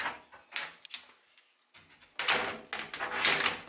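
A few knocks and clicks, then a sliding closet door rolling along its track for about a second and a half.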